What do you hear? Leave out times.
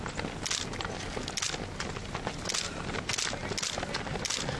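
Footfalls of many runners passing close by on an asphalt road.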